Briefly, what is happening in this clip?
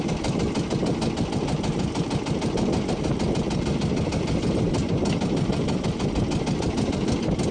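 An outrigger fishing boat's engine idling steadily, with a rapid, even firing beat.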